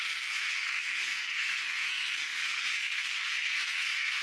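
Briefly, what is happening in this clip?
Steady rushing hiss of wind, with a faint high whistle running through it.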